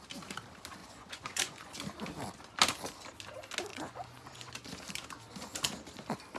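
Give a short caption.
Irregular light clicks and knocks, with no steady rhythm, as a Chihuahua moves about inside its wire pen.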